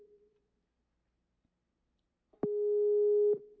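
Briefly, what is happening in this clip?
Skype outgoing-call ringing tone.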